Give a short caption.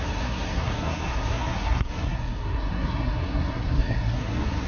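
JFK AirTrain car running along its guideway.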